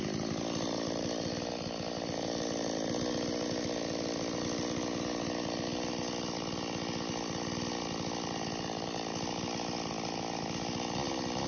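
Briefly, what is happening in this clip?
Two-stroke petrol chainsaw.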